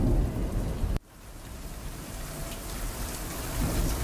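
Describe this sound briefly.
Heavy rain pouring steadily, with several low rolls of thunder.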